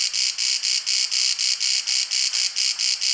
Soundscapes > Nature
Crickets singing in Venice Lido
Crickets singing recorded at Venice lido in the late summer afternoon Recorded with Tascam Portacapture X6
insects, crickets, evening, summer, field-recording, Cricket, nature